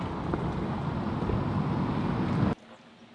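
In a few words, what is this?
vehicle interior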